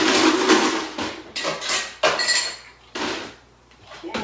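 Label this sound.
ice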